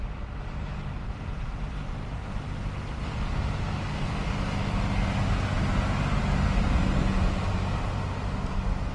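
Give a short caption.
A heavy truck approaching on a wet road.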